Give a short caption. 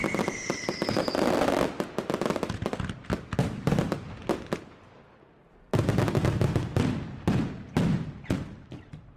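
Daytime fireworks firing.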